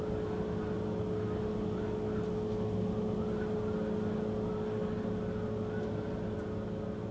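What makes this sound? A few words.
drone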